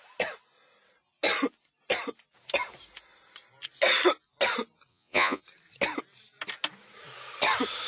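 A person's coughing fit after a hit on a joint: about a dozen harsh coughs at uneven spacing, ending in a longer noisy breath near the end.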